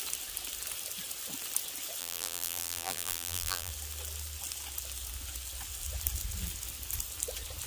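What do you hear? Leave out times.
Pork sizzling on a hot gopdol stone griddle: a steady fine hiss with scattered little pops.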